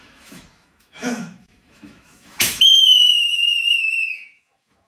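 A sharp crack about two and a half seconds in, then a loud, steady, high whistling tone that sinks slightly in pitch and cuts off after nearly two seconds. A short vocal exclamation comes earlier.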